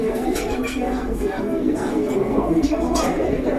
Hochfelden, Schweiz - restaurant frohsinn
restaurant frohsinn, stadlerstr. 2, 8182 hochfelden
Hochfelden, Switzerland, 1 April 2015, 19:29